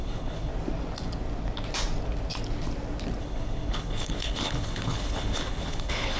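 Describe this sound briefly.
A person chewing and biting crisp fried flounder close to the microphone, with scattered crunches and wet mouth clicks, over a steady low hum.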